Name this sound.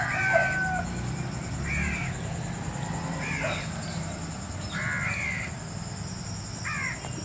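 crow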